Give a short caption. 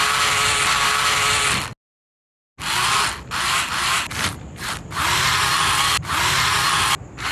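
Four small geared DC (BO) motors of an Arduino robot car whirring in short runs, starting and stopping again and again as it is driven about.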